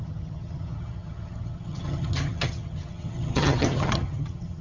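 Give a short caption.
An engine running, its speed rising and falling several times.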